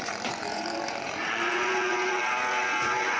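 A cow mooing: one long, steady-pitched call of about two seconds, starting about one and a half seconds in.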